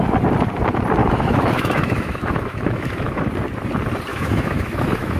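Wind buffeting the microphone from a moving vehicle, with steady road noise underneath.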